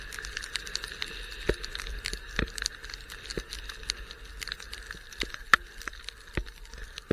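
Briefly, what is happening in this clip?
Skis running through deep powder, heard from a camera on the skier: a steady hiss and low wind rumble on the microphone, broken by frequent irregular clicks and knocks.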